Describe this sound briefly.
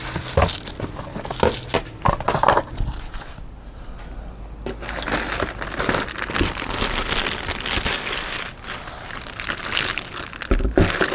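A plastic bag crinkling as it is pulled off a car amplifier, after a few sharp knocks of foam and cardboard packing being handled.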